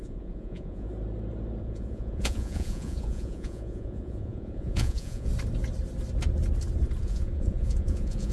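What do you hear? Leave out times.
Subaru XV driving up a gravel and cobbled mountain track, heard from inside the cabin: a low engine and tyre rumble with stones clicking and knocking under the tyres.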